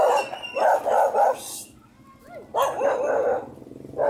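Dogs barking in short loud barks: three quick barks about a second in, a brief lull, then another run of barks near three seconds.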